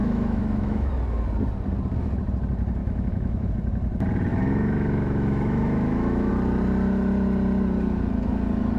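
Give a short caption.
ATV engine running under load on an off-road ride, its note rising and falling again and again as the throttle is worked.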